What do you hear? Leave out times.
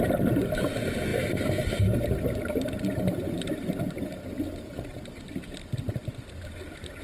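A scuba diver's regulator exhaling, heard underwater.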